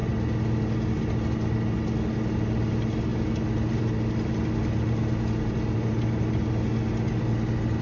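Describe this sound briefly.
John Deere combine running steadily as it harvests corn, its engine and threshing machinery a loud, constant drone heard from inside the cab.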